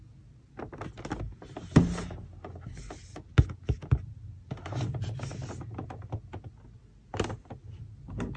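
Hands handling a cardboard headset box, turning it over with fingers tapping and rubbing on the printed card. There are scattered clicks and knocks, the sharpest about two seconds in, and stretches of scratchy rubbing.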